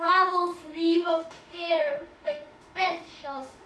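A child's voice speaking lines in short phrases with brief pauses.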